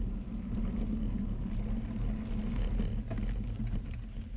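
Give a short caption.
Low, steady rumble of a mountain bike riding a dirt trail: knobby tyres rolling over the dirt and wind over the handlebar-mounted camera's microphone, with occasional small knocks from bumps.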